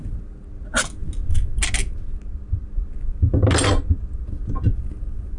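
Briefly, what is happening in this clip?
Hands handling adhesive tape and thin plastic film on an E-Ink display panel: scattered rustles, crinkles and small clicks.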